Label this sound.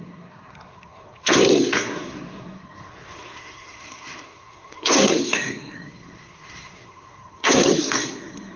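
rifle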